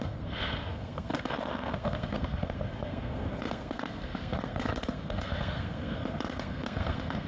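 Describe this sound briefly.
Fireworks display: a rapid, unbroken barrage of shell bursts and crackling bangs.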